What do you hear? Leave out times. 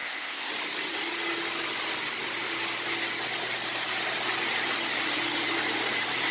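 Large HEPA dust-extractor vacuums running with a steady whine, over the harsher noise of power tools chipping up floor tile, which comes and goes in bursts.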